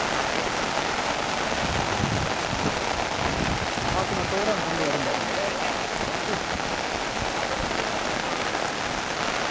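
Rain falling steadily.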